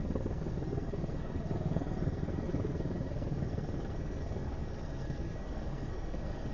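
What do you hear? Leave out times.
Helicopter flying: a steady low rotor chop under a faint turbine whine.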